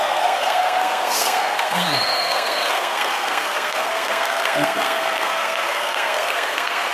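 Large audience clapping steadily, with a few brief whistles and voices over the applause.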